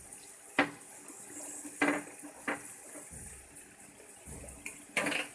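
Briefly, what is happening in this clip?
Sliced onions and bay leaves frying in oil in a steel pot, a steady sizzle, with a few sharp metallic clanks of a utensil on the pot.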